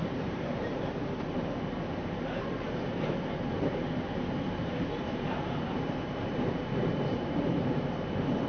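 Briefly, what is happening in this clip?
JR Kyushu 817 series 3000-subseries electric train running between stations, heard inside the passenger car.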